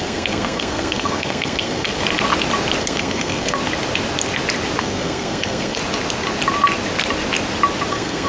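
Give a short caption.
Ragdoll cat eating from a stainless steel bowl.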